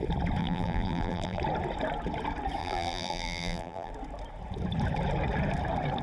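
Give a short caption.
Scuba diver breathing through a regulator underwater: a short hiss on each inhale.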